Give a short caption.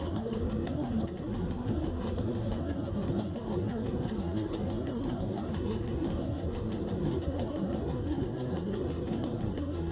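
ET22 electric locomotive running at speed, heard from the cab: a steady hum with a held low tone over the noise of the wheels on the rails.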